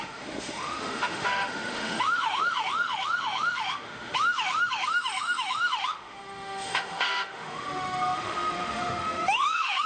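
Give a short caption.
Sirens of a passing procession of emergency vehicles (fire engine, ambulance and police SUVs), several sounding at once and overlapping.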